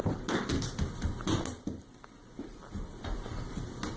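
A few sharp slaps and knocks, the loudest about half a second in and another pair a second later: bare feet running across a hard floor.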